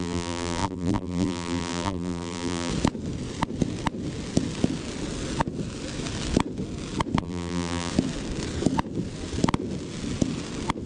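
A 1.4G firework cake firing shot after shot, with a sharp launch or burst about once or twice a second. Between the shots, crackling from its gold crackling tails and crackling willow breaks fills the gaps.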